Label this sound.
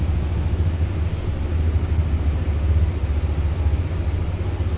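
rumble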